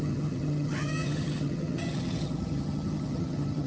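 An engine runs steadily at idle, a constant low hum. Two brief high squeaks rise in pitch about one and two seconds in.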